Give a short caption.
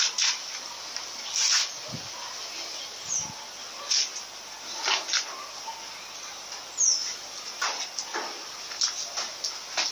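Small birds chirping, short high calls scattered irregularly.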